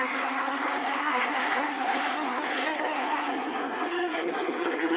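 Several Legends race cars' motorcycle-derived engines running on the track together. Their overlapping engine notes hold steady at a fairly constant pitch, with slight drifts as the cars circle.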